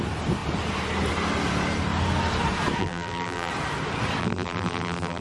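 A motor vehicle's engine running close by over road traffic noise, its low hum swelling to its loudest about halfway through.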